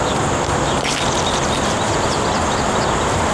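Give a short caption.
Outdoor ambience: a steady high insect drone over a low, even background noise.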